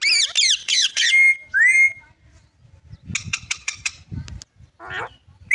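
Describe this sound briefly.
Green parrot whistling: a quick run of about eight falling notes, a rising whistle, a few sharp clicks.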